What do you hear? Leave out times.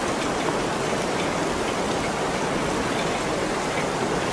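Heavy rain falling steadily, a dense hiss with scattered drop splashes.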